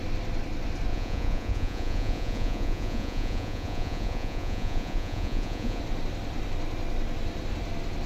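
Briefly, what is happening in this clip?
Scania K320UB bus's five-cylinder diesel engine and road rumble heard inside the passenger saloon, with engine tones rising and falling as the bus changes speed.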